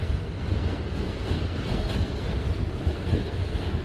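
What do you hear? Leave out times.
A New York City subway train running on elevated track, heard from inside the car. It makes a steady low rumble, with the wheels clacking over the rails.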